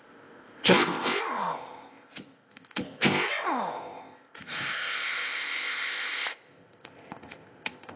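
Power tools, an air impact wrench and a cordless drill, undoing the cover bolts of a Hyundai Ioniq electric drive motor: two short bursts whose whine falls in pitch as they wind down, then a steady high whine with hiss for about two seconds, and another starting near the end.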